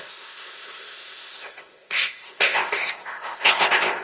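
A metal spoon stirring and scraping chopped pineapple and sorrel in a stainless steel sauté pan, a run of sharp clinks and scrapes starting about halfway through. Before that there is a steady low hiss.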